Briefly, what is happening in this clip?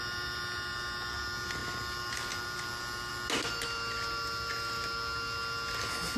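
A toy vacuum cleaner's small electric motor runs with a steady hum.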